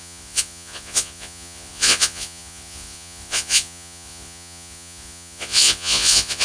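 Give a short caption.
Plastic gummy-candy bag crinkling as it is handled: scattered short crackles.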